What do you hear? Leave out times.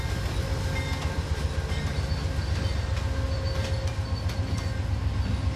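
Amtrak passenger train led by a GE Genesis diesel locomotive passing close by. The diesel engine rumbles steadily under load and the wheels click over the rail joints.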